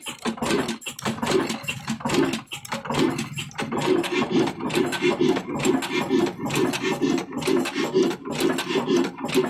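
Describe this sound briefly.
Old stationary diesel engine of the Ruston Hornsby type running steadily, with a rapid, regular beat of firing strokes and mechanical clatter.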